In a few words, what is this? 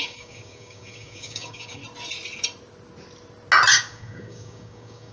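spoon on pan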